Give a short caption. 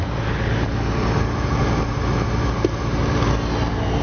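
Steady road and engine noise of a car driving at speed, heard from inside the cabin, with a constant low hum.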